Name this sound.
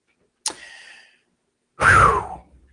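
sigh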